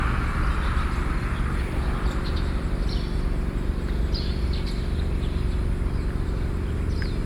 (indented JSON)
{
  "title": "美農村, Beinan Township - Birdsong",
  "date": "2014-09-07 07:17:00",
  "description": "In the morning, Birdsong, Traffic Sound",
  "latitude": "22.84",
  "longitude": "121.09",
  "altitude": "189",
  "timezone": "Asia/Taipei"
}